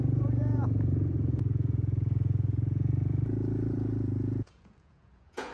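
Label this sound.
ATV engine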